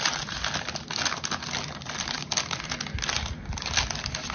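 Shiny plastic wrapper of an oversized Pokémon First Partner card pack crinkling and crackling as hands tear it open and pull it apart, a continuous run of small crackles.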